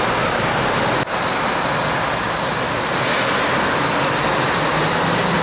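Steady rushing outdoor background noise, even and unbroken, with a low steady hum joining in about four and a half seconds in.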